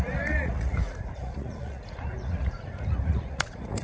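Open-air background of faint distant voices over a low rumble. About three and a half seconds in comes a single sharp crack: a cricket bat striking the ball for a six.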